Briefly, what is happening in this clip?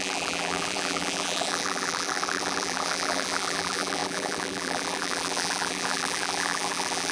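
Old engines running steadily, with a crowd's voices in the background.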